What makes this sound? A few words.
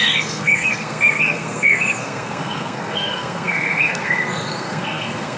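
birds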